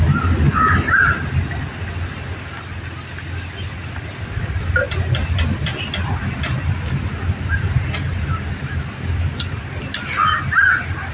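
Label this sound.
bird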